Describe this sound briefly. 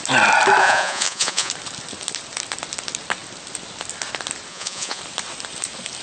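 Wood campfire crackling, with irregular sharp pops and snaps from the burning wood.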